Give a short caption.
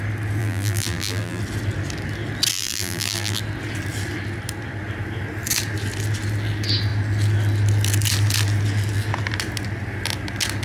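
Kitchen scissors snipping through green onion shoots, a sharp crisp crunch at each cut, coming at irregular intervals, with leaves rustling between cuts. A low steady hum runs underneath.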